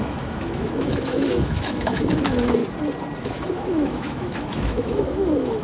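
Several pigeons cooing, low overlapping coos that rise and fall continuously.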